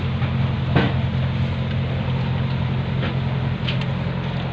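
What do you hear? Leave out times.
Steady low motor hum, with a few sharp clicks or taps over it.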